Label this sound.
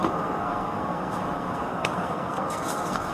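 handling noise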